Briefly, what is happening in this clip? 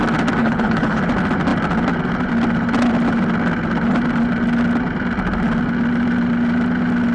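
Tractor engine running steadily as the tractor drives along the road, an even drone that holds nearly the same pitch throughout.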